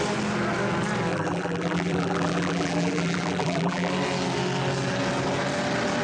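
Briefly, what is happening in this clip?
Several compact-class race cars' four-cylinder engines running hard together, their overlapping engine notes rising and falling as drivers get on and off the throttle through the turns.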